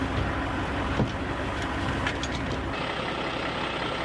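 Steady running of a vehicle engine, with two short knocks about a second apart as gear is handled against the vehicle. Near the end the low rumble drops away, leaving a thinner hum with faint steady tones.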